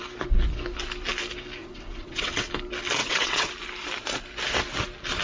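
Bubble wrap crinkling and crackling as a small packet is pulled open by hand, in a run of irregular crackles that are thickest about halfway through. A dull bump sounds about half a second in.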